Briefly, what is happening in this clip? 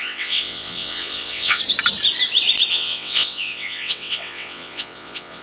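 Birds chirping and calling, with scattered light clicks as small clay bricks are set down on a toy truck.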